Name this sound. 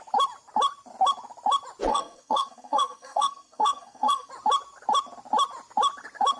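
waterhen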